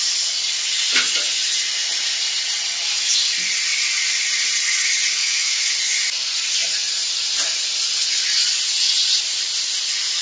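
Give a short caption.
Teeth being brushed at a bathroom sink.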